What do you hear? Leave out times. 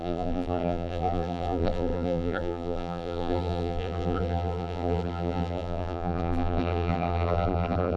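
Scuba diver's breathing heard underwater through a regulator: air drawn in and exhaled in gurgling bursts of bubbles, over a steady wash of water noise, swelling louder with each exhalation.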